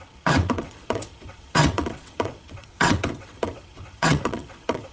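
Shop-built hand shaper taking cutting strokes in a 1018 steel block, the tool bit working down a key slot. It gives a sharp scraping clack about every 1.25 seconds, four times, with a lighter knock on each return stroke between them.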